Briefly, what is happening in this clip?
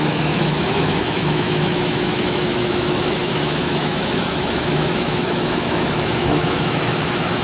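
Steady machine noise of a PP hollow corrugated sheet extrusion line running, with a steady low hum and a thin high whine over it.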